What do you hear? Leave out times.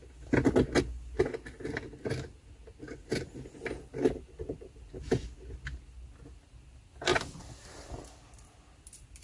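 Small metal parts, screws and a screwdriver bit, clinking and rattling as they are handled.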